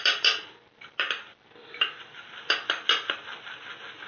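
Wooden-handled shaving brush whisking shaving soap into lather in a small metal bowl, knocking and clinking against the bowl's sides. A quick run of strokes opens it, then a short pause and more scattered strokes.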